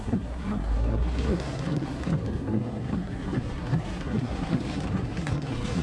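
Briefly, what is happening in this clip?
Hurricane wind and heavy rain: a loud, dense, steady rush with a low rumbling buffet that never lets up.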